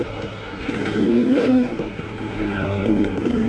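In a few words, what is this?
dirt bike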